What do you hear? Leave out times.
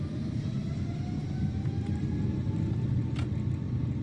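Jet airliner engines heard from inside the cabin spooling up for takeoff.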